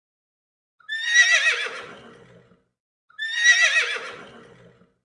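Horse whinnying twice, the same call both times: each starts high with a quavering pitch and trails off lower over about a second and a half, the first about half a second in and the second a little after the middle.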